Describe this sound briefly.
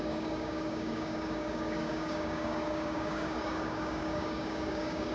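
Running sound of a DB class 186 electric locomotive hauling a freight train of about 900 tonnes, heard from the driver's cab. A steady hum holds one pitch throughout over the even rumble and hiss of the moving train.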